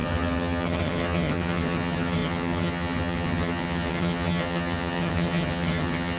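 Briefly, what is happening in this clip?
A steady mechanical drone with a constant low hum and rumble, unchanging throughout.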